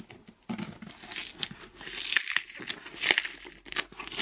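Packing tape on a cardboard box being cut with a knife and torn, and the cardboard flaps pulled open: a run of short rips and crackles that starts about a second in.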